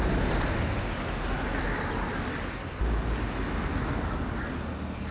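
Road traffic passing close by, a steady rush of tyre and engine noise, with wind rumbling on the microphone in gusts near the start and again about two and a half seconds in.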